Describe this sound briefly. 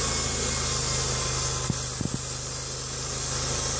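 Wood-Mizer LT35 portable band sawmill running, its engine-driven band blade sawing lengthwise through a log. The engine sound is steady.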